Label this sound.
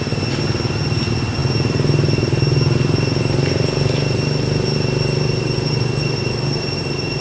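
rumble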